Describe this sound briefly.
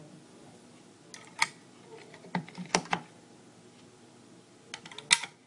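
Irregular plastic clicks and knocks as the Byron Sentry wireless doorbell's chime unit is handled: its back cover is taken off and C batteries are pushed into the battery compartment.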